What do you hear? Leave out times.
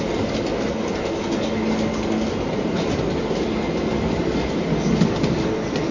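G-scale model train running on the track: steady rolling noise with wheels clicking over the rail joints.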